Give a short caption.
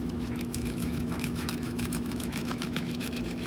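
Fillet knife cutting down along a panfish's backbone, a run of light scratchy clicks as the blade scrapes over the bones, over a steady low hum.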